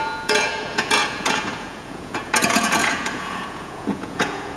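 Hands working an inner tube down into a dirt bike tire on a spoked wheel: rubber rubbing and shuffling, with several sharp knocks spaced through it.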